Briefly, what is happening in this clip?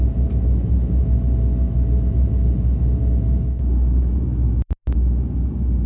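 Cabin noise of a de Havilland Canada Dash 8-100's twin turboprop engines and propellers running steadily.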